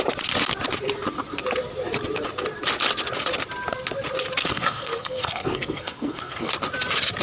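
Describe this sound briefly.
Sheets of cellophane bouquet wrapping paper crinkling and rustling as they are folded and wrapped around a bouquet, in irregular bursts with louder crackles now and then.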